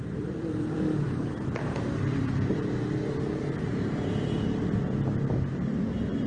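Busy road traffic: motorcycles and cars passing close by, their engines running steadily.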